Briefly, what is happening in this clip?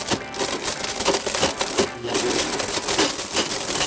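Blendtec Total Blender running at top speed and smashing an Xbox 360 Kinect sensor.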